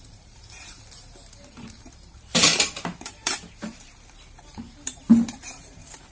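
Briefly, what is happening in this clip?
Metal spatula clinking and scraping against a wok and a bowl as fried pieces are scooped out and transferred. The clinks are sparse and scattered.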